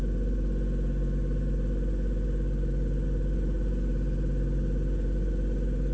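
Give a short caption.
Compressed-air spray gun hissing in bursts as it sprays.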